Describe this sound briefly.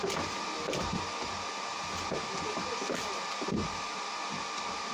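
Staffordshire Bull Terrier puppies scuffling and playing on a plastic tarp.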